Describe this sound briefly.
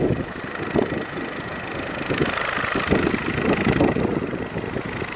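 Airbus H145 helicopter running on the ground with its main rotor turning: a steady high turbine whine with uneven low thuds. An ATR 72-500 turboprop taxiing close behind adds its propeller and engine noise.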